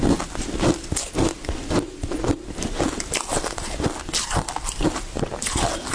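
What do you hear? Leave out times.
Freezer frost ice being chewed, close to a lapel microphone: a dense, rapid run of crisp crunches.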